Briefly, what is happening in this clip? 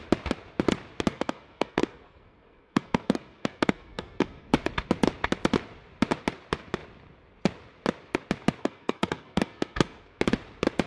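Daytime fireworks: aerial shells bursting in rapid volleys of sharp bangs.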